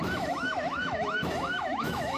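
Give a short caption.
Fire engine sirens.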